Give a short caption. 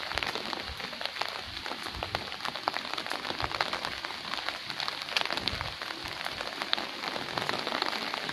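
Steady rain falling on garden plants: an even hiss with many scattered sharper drop hits.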